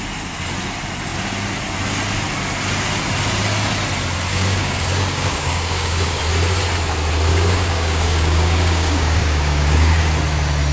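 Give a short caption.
Diesel engine of a MAN tractor unit hauling a lowboy trailer up a steep grade.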